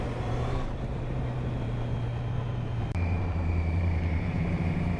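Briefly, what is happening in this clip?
2024 Triumph Street Triple RS's 765 cc inline-three engine running under way, with wind noise, heard from inside the rider's helmet.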